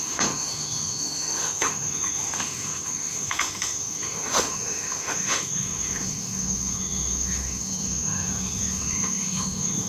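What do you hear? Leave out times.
Insects chirping in a steady high-pitched chorus.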